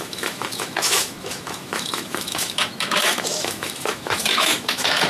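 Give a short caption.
Scattered light clicks, taps and rustles of hardware and small parts being handled.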